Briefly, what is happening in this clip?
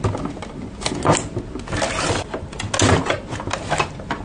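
Irregular sharp clicks, taps and knocks of hard plastic as a video tape machine's casing and inner parts are handled and taken apart.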